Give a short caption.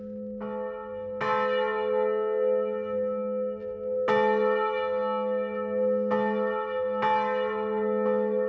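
A 550 kg bronze church bell, cast in 1988 by Jan Felczyński's foundry in Przemyśl, swinging and ringing on its electric linear drive.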